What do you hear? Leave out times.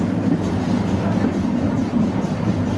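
A 75 cm narrow-gauge steam train running, heard from an open wagon within the train: a steady rumble of the coaches rolling on the rails, with a rhythmic clatter.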